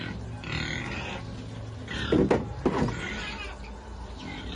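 Domestic pigs grunting in a pen, with a sharp knock about halfway through and a smaller one just after.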